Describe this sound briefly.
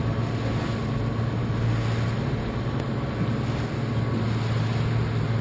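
Motor tender's engine running with a steady low hum, under wind on the microphone and choppy water splashing.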